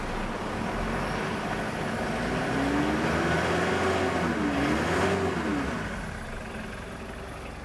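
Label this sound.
diesel engine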